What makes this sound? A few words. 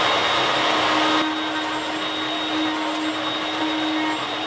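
router table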